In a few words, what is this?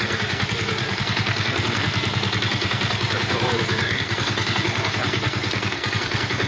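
motorcycle engine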